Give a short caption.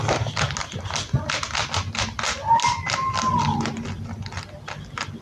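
A Rubik's cube being turned fast during a solve.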